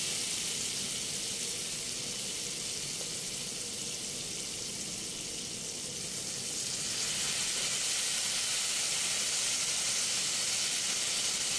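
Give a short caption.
Chopped onions and vegetables sizzling in a hot steel wok while being stir-fried.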